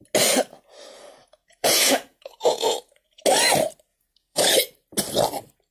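A man coughing repeatedly: about seven loud coughs spaced half a second to a second apart.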